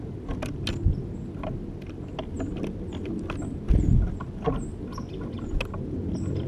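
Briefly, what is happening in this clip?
Small songbirds at a window feeder giving faint, high chirps scattered throughout.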